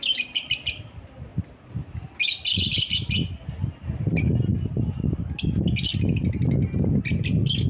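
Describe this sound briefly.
Lovebirds chirping in short, quick bursts of high chirps.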